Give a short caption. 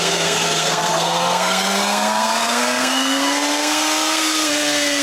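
Suzuki GSX-R750 inline-four with a Yoshimura R-11 slip-on exhaust, heard from the rider's seat, pulling away and running.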